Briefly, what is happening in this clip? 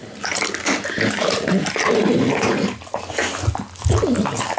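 Pit bull chewing raw beef close to a microphone: wet, smacking chews with irregular sharp clicks and crunches.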